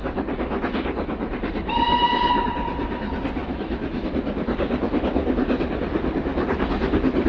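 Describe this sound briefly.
A steam locomotive working hard past the lineside.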